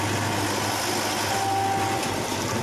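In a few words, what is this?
tractor engine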